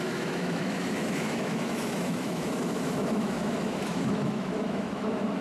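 Kintetsu 9820 series electric commuter train pulling out of an underground station. Its wheels and running gear give a steady rumble as the last cars pass and the train draws away into the tunnel.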